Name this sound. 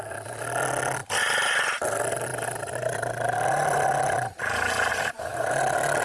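growl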